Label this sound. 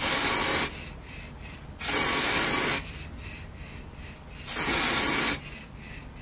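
spray can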